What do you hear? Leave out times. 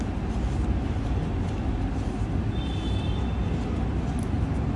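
Steady low background rumble with no clear beat.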